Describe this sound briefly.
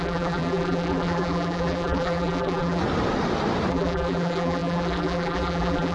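Fast, foaming stream water rushing over rocks in a steady, loud rush.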